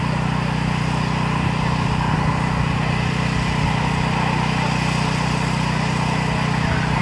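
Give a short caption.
A small engine running at a steady speed.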